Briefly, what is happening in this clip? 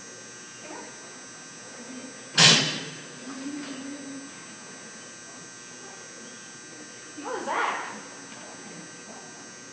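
A person's voice calling during a dog agility run.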